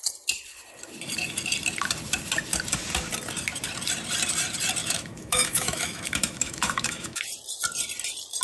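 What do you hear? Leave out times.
Wire balloon whisk beating eggs and sugar in a glass bowl.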